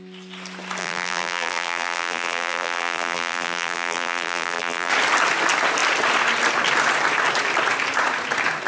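A held note fades out at the start, then an audience applauds: the clapping builds up about half a second in, holds steady, and dies away near the end.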